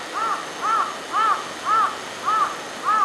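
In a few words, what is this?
crow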